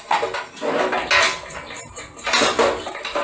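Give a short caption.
A brush's bristles scrubbing dust out of a metal PC case, a run of short scratchy strokes.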